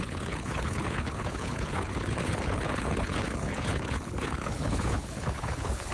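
Motorboat running at speed: a steady rushing drone of engine, hull cutting through water and spray, with wind on the microphone.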